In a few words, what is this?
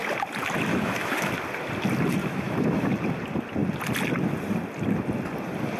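water splashing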